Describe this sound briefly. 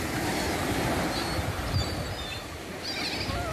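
Flock of gulls giving many short cries over small waves washing onto a sandy beach.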